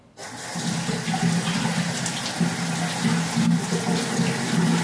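Kitchen tap turned on about half a second in, water running steadily while potatoes are rinsed under it.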